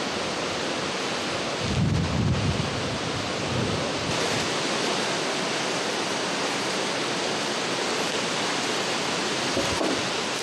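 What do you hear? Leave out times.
Steady outdoor rushing noise.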